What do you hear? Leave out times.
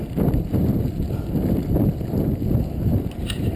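Full-suspension mountain bike rolling fast over a dirt and gravel road: a loud rumble of tyres on gravel and wind on the microphone, with small rattles and clicks from the bike.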